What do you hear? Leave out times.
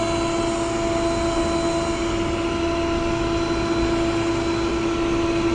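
yeedi vac max robot vacuum running, a steady whir with a constant whining tone.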